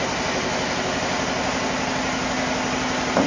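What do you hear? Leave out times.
Steady drone of sawmill machinery running.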